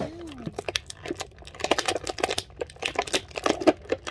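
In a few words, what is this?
plastic packaging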